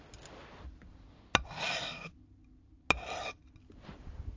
Scraping Wood v3
Just someone scraping wood
scrape, scraped, scraping, pull, wood, brush, pulling, grind, grinding, brushing